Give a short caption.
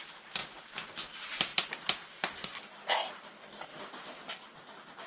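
Chopped vegetables and meat frying in a pan on a wood stove's hotplate.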